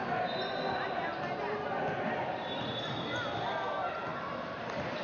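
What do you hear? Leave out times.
Basketball bouncing on a hardwood gym floor during play, with voices of players, coaches and spectators going on throughout, echoing in a large hall.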